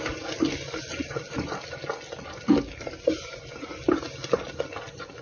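Wooden spatula stirring thick tomato-spice masala paste in an aluminium pressure cooker: soft, wet stirring with a handful of short scrapes and taps against the pot, a few of them sharper from about the middle on.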